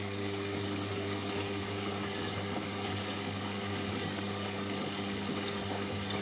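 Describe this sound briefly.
Indesit front-loading washing machine with water rushing through it, over a steady hum.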